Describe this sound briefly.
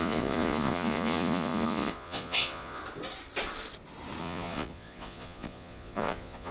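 Kitchen work: scattered knocks and clatter of utensils and containers.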